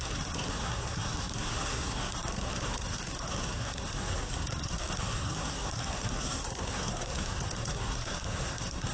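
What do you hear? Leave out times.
Steady low rumble of a motor vehicle driving through heavy rain, with an even hiss of rain and wet road over it.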